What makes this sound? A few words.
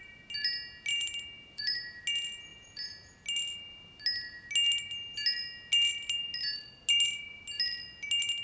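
wind chimes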